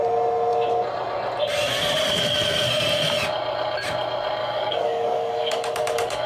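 Double E F-96 1/14-scale RC skid steer loader working in sand: its small geared electric motors whine, loudest from about one and a half to three seconds in. A rapid run of ratchety clicks follows a little later.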